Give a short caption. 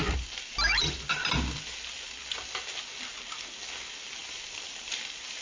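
Beef sizzling steadily in a frying pan on a portable gas burner.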